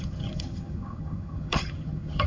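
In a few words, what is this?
pickaxe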